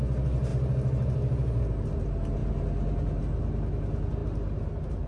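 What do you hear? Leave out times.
Scania Citywide LFA city bus heard from a passenger seat inside the cabin, its engine and drivetrain running with a deep rumble as it drives.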